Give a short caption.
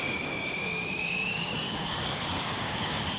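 Jet engine whine from a Dassault Rafale fighter on the ramp: a steady high whine over a rushing hiss.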